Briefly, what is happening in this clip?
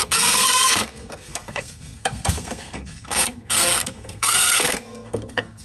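Cordless brushless power tool running in several short bursts.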